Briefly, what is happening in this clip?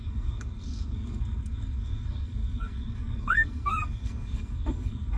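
Newborn puppies squeaking.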